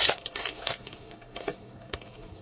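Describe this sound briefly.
Foil wrapper of a Sage Hit football trading-card pack being torn open and crinkled.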